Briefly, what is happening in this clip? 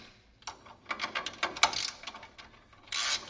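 Hand ratchet wrench clicking in quick runs of back-strokes, three runs with short pauses, as nuts on the front shock's top mount are run down.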